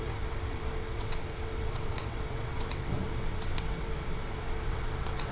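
Computer mouse clicking about ten times, several in quick pairs, while a numeric field is stepped up and down, over a steady low hum.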